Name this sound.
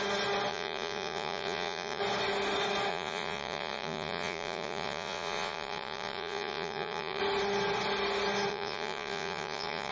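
CNC router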